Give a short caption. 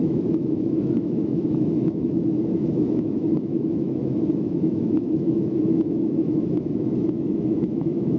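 Airliner cabin noise during the climb after takeoff: the engines and rushing air make a steady, low drone.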